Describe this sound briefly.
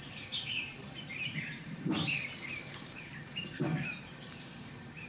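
Steady chorus of insects, a continuous high pulsing trill, with scattered bird chirps.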